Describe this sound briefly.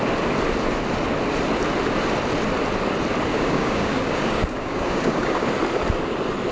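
Whitewater river rapids rushing and churning around an inflatable raft, a steady noise of moving water close to the microphone.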